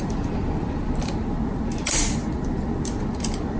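A small 3D-printed plastic cable clip being handled and pressed onto a printer's ribbon cable and braided sleeve: faint light clicks and one sharp plastic snap about two seconds in.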